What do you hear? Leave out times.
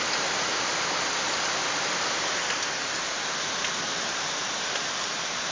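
Heavy rain pouring down in a loud, steady hiss.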